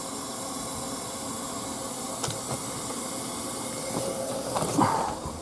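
Refrigerant hissing steadily through the opened high-side service valve of a mini split outdoor unit as the charge is released into the evacuated line set. A few light clicks and a brief louder knock come about four and a half seconds in.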